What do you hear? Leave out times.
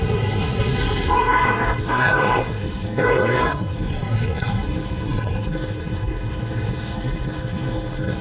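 Motorbike traffic stopped in a dense crowd: a steady low rumble of idling engines, with horns beeping.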